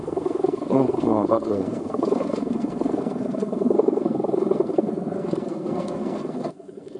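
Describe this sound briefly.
Bow-and-ribbon hummer on a giant Balinese kite droning loudly and steadily in the wind.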